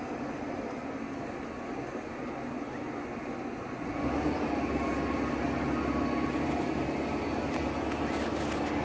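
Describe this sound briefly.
Parasail boat's inboard engine running steadily at idle.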